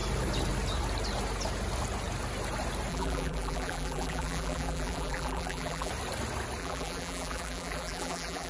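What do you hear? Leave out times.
Water running and trickling steadily.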